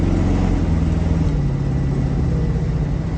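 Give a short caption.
A 1967 Camaro's 350 V8 with dual exhaust running on the road, heard from inside the car with road noise.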